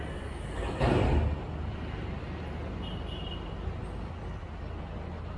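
Heavy road traffic with container trucks and motorcycles passing, under a steady low engine rumble. A short, loud rush of noise about a second in is the loudest moment.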